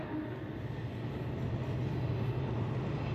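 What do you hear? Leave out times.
Two Clyde/EMD G-class diesel locomotives approach and pass at speed hauling empty grain hopper wagons.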